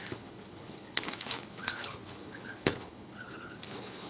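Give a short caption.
A cat rummaging in a gift bag, the tissue and wrapping paper rustling and crackling in short sharp bursts, with several brief high chirps in between.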